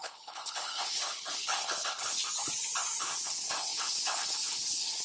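Gravity-feed compressed-air paint spray gun spraying white paint onto a vehicle's body panel: a loud hiss of air and atomised paint. It comes in short, broken spurts at first, then runs steadily from about one and a half seconds in.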